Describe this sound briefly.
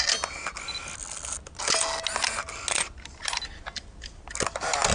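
Vintage film camera mechanisms being worked: runs of sharp mechanical clicks and clacks from shutters and film-advance winding, in bursts with short pauses.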